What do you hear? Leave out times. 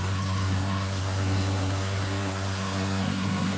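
Stand-on zero-turn lawn mower engine running steadily at mowing speed, a constant low drone.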